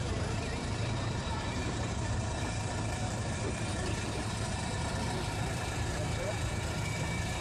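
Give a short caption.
An engine running steadily at idle, a constant low hum, under the chatter of a crowd.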